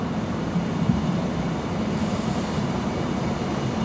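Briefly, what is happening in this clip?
Passenger railcar running into the station along the platform track, a low steady hum and rumble from its engine and wheels growing louder as it approaches.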